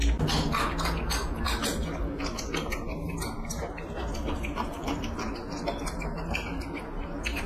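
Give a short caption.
Close-up eating sounds: two people chewing rice and chicken curry eaten by hand, with wet mouth clicks and smacks coming irregularly, and fingers working the rice on steel plates.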